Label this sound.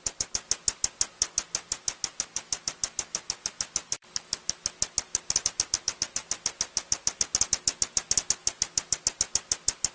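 bat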